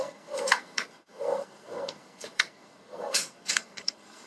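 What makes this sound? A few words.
torque wrench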